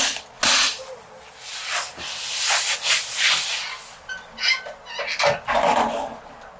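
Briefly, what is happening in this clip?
Kitchen handling sounds.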